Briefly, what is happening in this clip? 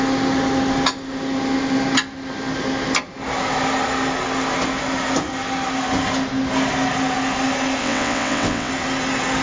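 Daewoo Puma 12L CNC lathe running, a steady machine hum with a strong low drone.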